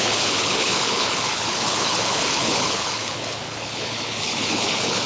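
Steady wash of small sea waves on a sandy beach, with two faint clicks near the end.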